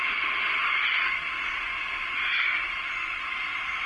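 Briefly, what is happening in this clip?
Recorded running noise from inside a St. Petersburg metro 81-722 'Yubileyny' train, heard as a thin, tinny hiss through a phone's small speaker.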